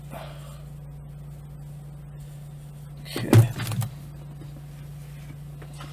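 Handling noise as an action figure is put away and a cardboard shipping box is rummaged: a loud thump with a few quick knocks about three seconds in, and light rustling near the end, over a steady low hum.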